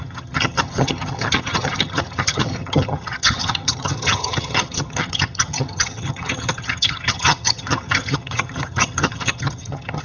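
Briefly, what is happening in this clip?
Close-miked chewing of vinegar-cured mackerel sashimi (shime saba): a dense, irregular run of wet mouth clicks and smacks that keeps on for most of the stretch, over a low steady hum.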